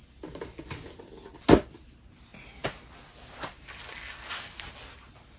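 Handling noises: one sharp knock about one and a half seconds in, followed by a few lighter clicks and some rustling.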